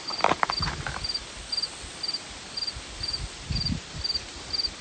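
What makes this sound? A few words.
footsteps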